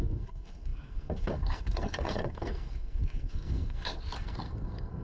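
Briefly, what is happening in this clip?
Irregular knocks, clicks and rubbing from fishing gear being handled aboard a plastic kayak, over a steady low rumble.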